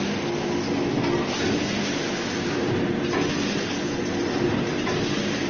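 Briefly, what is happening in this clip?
Vertical form-fill-seal snack packing machine running steadily, filling, sealing and cutting off packets.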